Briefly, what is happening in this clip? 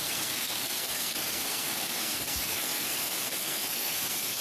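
Heavy rain pouring down steadily: a loud, even hiss of a downpour.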